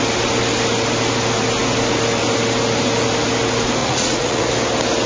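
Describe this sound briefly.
Glassblowing gas burners and blower fans running with a steady rushing noise over a constant low hum.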